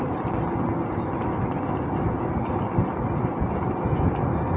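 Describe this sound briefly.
Steady wind rush on the microphone and tyre rumble from a bicycle being ridden, with faint high ticks scattered throughout.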